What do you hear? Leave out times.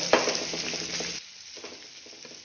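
Meat and sliced red onions sizzling in a hot oiled non-stick frying pan while being stir-fried, with repeated taps and scrapes of a spatula against the pan.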